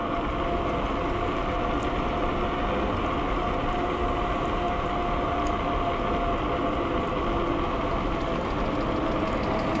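Wind buffeting the microphone over the steady sound of a motor vehicle on the road, with a faint engine hum.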